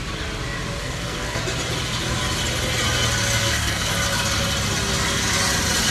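A car approaches and grows steadily louder, its engine running with a hiss that builds toward the end. It is dragging its tailpipe along the road.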